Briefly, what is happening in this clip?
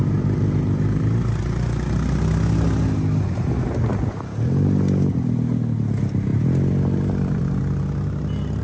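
Motorcycle engines running at riding speed, their pitch rising and falling as the riders open and close the throttle.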